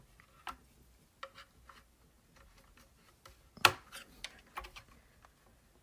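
Scattered sharp clicks and small snaps of a thin metal pry clip working plastic trim covers loose from a Klipsch R-25C speaker's front baffle, the loudest snap about three and a half seconds in.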